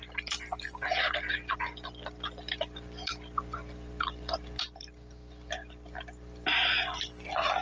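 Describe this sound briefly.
Close-miked eating sounds: sharp wet clicks and smacks of a mouth chewing rice and mutton curry, mixed with short squishy rustles of fingers working the rice. A faint steady hum runs underneath.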